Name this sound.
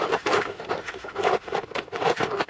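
plastic packaging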